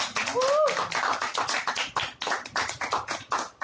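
A small audience clapping, uneven claps from a few people, with a voice calling out with a rising pitch about half a second in.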